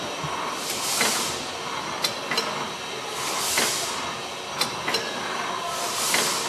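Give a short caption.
Single-cylinder horizontal Corliss steam engine by Douglas & Grant running slowly and evenly.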